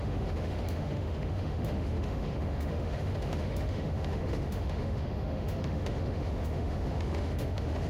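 Steady, loud low rumble of a bus driving at speed, heard from inside the bus: engine and road noise, with small clicks now and then.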